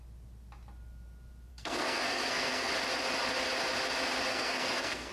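Countertop blender switched on about two seconds in, running steadily for about three seconds as it mixes crepe batter, then switched off. A few faint clicks come before it starts.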